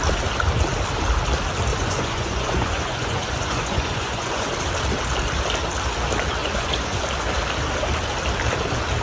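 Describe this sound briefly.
Steady rush of a shallow mountain creek flowing.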